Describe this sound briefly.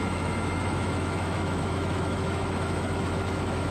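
A 102 PRO rice combine harvester running steadily while cutting lodged, storm-flattened rice: a constant loud low engine drone under the dense rattle of the machine, with a thin steady high whine on top.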